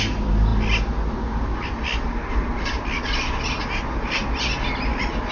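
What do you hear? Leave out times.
A flock of mitred parrots squawking: rapid, harsh, repeated calls in long bouts with short lulls between them, over a steady low rumble.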